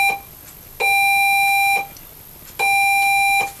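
Morse code sent on a hand key through a practice oscillator: long steady beeps keyed as dashes. One dash ends just after the start, then two more follow, each nearly a second long with pauses of about the same length between them.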